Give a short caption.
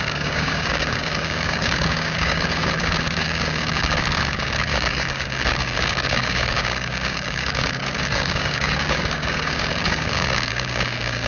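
Vehicle engine running while driving, its note shifting a little with speed, over a steady rush of wind and road noise.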